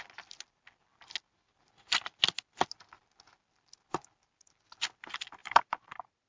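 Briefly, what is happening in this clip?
A grey squirrel scrabbling right against the camera and its microphone: irregular scratching and crackling clicks.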